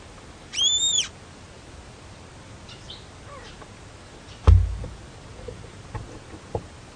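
Barn owls in a nest box: a couple of faint high chirps, then one loud, clear high-pitched call that rises and falls over about half a second. About four seconds in comes a heavy thump, followed by a few light knocks, as the adult owl moves about on the box floor.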